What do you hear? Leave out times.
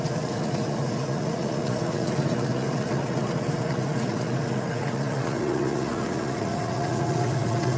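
Steady running hum of job-site machinery: a rubble belt conveyor and an excavator's engine, with several held tones and a strong low drone.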